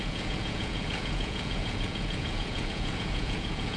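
Motorhome's gasoline engine idling steadily, heard close up through the open engine cover inside the cab, with a faint steady high whine over it. It is warmed up with the freshly rebuilt automatic transmission in it, whose fluid has just been checked at the full mark.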